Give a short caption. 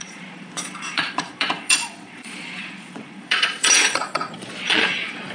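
Light metal clicks and clinks at irregular intervals as steel parts of a Centec milling machine's table and half-nut mechanism are handled and worked by hand.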